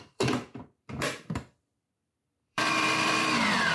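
Food processor motor switched on about three seconds in, running with a loud steady whine, then switched off and spinning down with a falling pitch. Before it, a few short knocks and clatters as the lid and bowl are handled.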